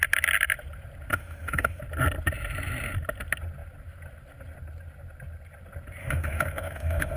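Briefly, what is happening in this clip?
Wind buffeting the microphone over water rushing and splashing along the hull of a small plywood sailboat driving through chop, with several louder bursts of spray.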